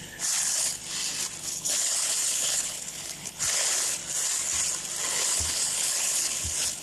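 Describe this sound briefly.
Thin plastic carrier bag crinkling and rustling on and off as it is handled and gathered up by hand.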